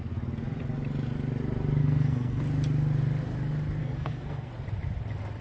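A passing motor vehicle's engine hum that swells to its loudest in the middle and then fades, with a few light clicks of metal tongs and a plastic food box.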